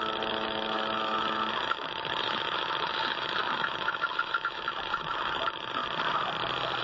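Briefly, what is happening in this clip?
The running noise of a 1/30-scale radio-controlled model boat, picked up close by its onboard camera: a continuous, steady mechanical sound.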